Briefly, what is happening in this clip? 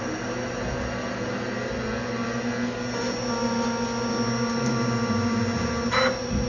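Compaq Portable computer starting up.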